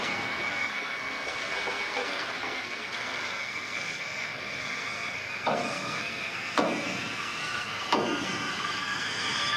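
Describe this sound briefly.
Jet airliner engines whining.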